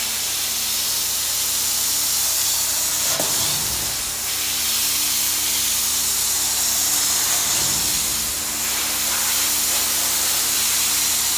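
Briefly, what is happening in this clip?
Truck-mounted carpet-cleaning wand drawn over carpet, spraying hot water and sucking it back up: a loud steady hiss with a low hum underneath.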